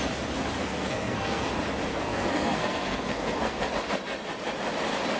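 Freight train cars rolling past at close range: steel wheels on the rails make a steady rumbling noise, with a few sharp clicks at the start and a cluster of clicks about four seconds in.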